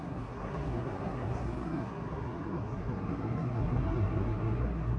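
Steady low rumbling background noise with a faint hiss, with no distinct events.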